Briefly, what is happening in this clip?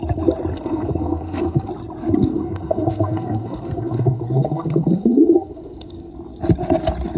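Sea water sloshing and splashing around a camera at the surface.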